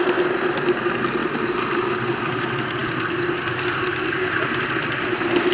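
N-scale model train running along the track, heard close from the miniature camera riding on it: a steady motor whir and wheel-on-rail rumble with occasional faint clicks.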